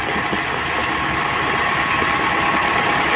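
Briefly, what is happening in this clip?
A motor grader's diesel engine running as the machine works gravel past the camera, with gravel grinding under the tyres and blade.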